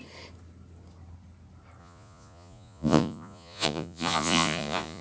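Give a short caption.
A wet, scalded rooster being hand-plucked and shifted on a glass tabletop: several sharp knocks.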